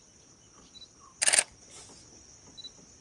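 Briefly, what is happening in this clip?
Bursts of rapid-fire camera shutter clicks from DSLRs in continuous shooting: three short bursts.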